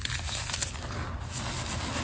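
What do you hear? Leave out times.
Hands pressing, rubbing and squeezing crumbled reformed gym chalk, giving a dense, crunchy crackle of powder and small chunks breaking under the fingers.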